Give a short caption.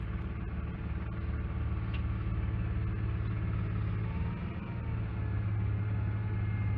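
The engine of a Versatile swather converted into a snowblower, running steadily as the machine creeps forward. It is a low drone with a faint steady whine above it.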